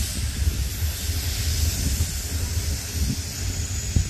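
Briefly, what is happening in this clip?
Coal train's hopper cars rolling away on the rails.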